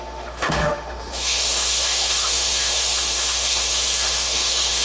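A short knock about half a second in, then a kitchen water tap running steadily.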